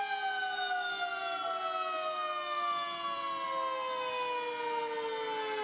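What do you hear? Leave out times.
Fire engine's mechanical siren wailing.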